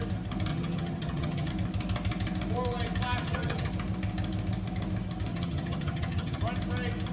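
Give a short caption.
Fuel-injected Twin Cam 88 V-twin engine of a 2000 Harley-Davidson Road King Classic idling steadily.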